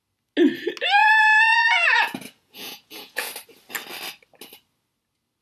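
A person's high-pitched yell that rises, holds steady for about a second and a half, then drops away, followed by a few short, softer vocal sounds that stop about four and a half seconds in.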